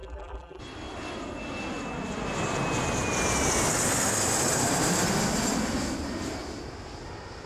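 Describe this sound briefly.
Jet aircraft flying over.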